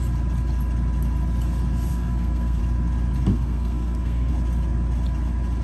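A steady low mechanical hum, with a faint high tone above it and one light click about three and a half seconds in.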